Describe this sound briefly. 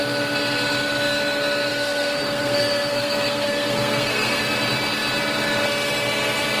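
ATS-0609 CNC router spindle running with a steady whine while its bit carves a relief pattern into a wooden panel.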